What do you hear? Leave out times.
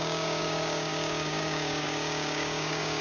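Gas chainsaw running under load as it cuts into a wooden carving.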